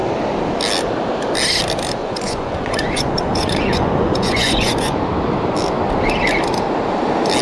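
Steady wash of surf, with irregular short scratchy rasps close to the microphone as a spinning rod and reel are handled.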